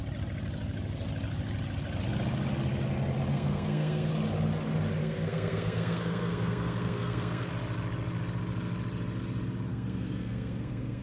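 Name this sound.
motorboat engine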